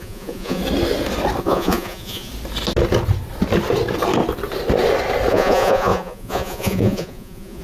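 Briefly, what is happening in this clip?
Hard plastic toy dollhouse handled by hand: scattered clicks and knocks of plastic, with light rustling and crinkling between them.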